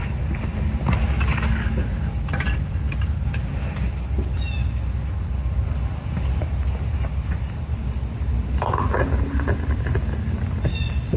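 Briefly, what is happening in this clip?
Low steady rumble with a few sharp metallic clinks of crucible tongs handling the crucible of molten aluminum.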